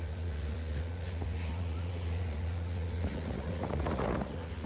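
Pontoon boat's motor running steadily underway, a low hum with a steady tone above it, with wind buffeting the microphone. A louder, rough rush of noise comes in about three seconds in.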